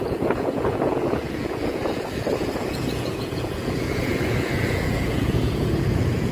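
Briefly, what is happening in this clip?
Motorcycle riding through city traffic, heard from the rider's chest: the engine running steadily under a constant rush of wind and road noise.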